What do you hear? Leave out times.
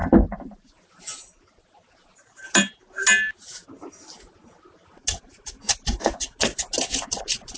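Metal measuring cups and utensils clinking and scraping against a stainless steel mixing bowl in quick runs of taps as dry ingredients go in and are stirred.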